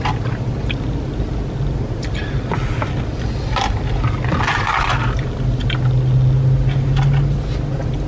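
Iced coffee sipped through a plastic straw: a few short slurps and sucking sounds, over a steady low hum in a car's cabin.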